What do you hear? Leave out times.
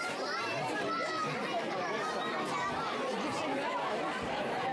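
Many young children talking and calling out at once, a steady, busy babble of high voices.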